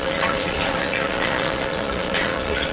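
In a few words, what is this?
room tone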